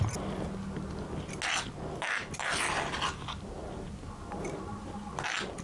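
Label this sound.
mortar and pestle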